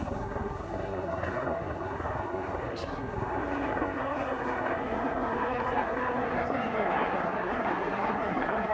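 A UH-60J rescue helicopter and a U-125A jet flying low overhead together. The helicopter's fast rotor beat runs under the jet's turbine whine, and the engine tones slide slowly lower as the pair passes. The sound gets a little louder about three and a half seconds in.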